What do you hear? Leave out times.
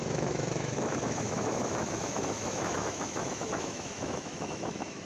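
Naval helicopter flying low overhead, its rotor beating with rapid blade thumps.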